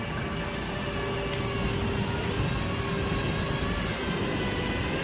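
Steady mechanical hum over a low rumble, with a faint whine of several held tones that drift slightly in pitch.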